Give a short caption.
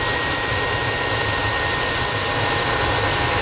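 Fokker F28's rear-mounted Rolls-Royce Spey turbofan engines running at idle with a steady high whine over a rushing hiss.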